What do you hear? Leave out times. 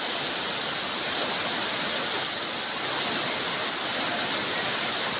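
Heavy rain pouring down steadily, a loud, even hiss with no let-up.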